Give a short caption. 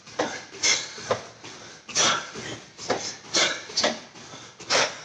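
Barefoot feet landing on foam floor mats during jumping jacks, with the slap of the moving gi.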